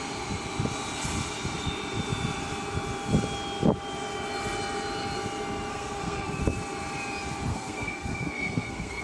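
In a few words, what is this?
jet engine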